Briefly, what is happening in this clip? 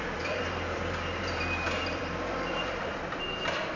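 A forklift's engine running with a steady low hum and its reversing beeper giving short beeps as it backs away from the stack of blocks.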